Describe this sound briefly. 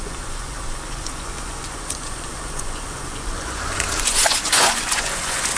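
A car tyre rolling slowly over plastic and rubber toys and crushing them: sharp plastic cracks and crunches over the car's steady low rumble.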